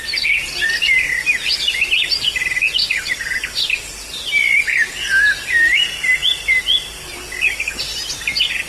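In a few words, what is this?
birds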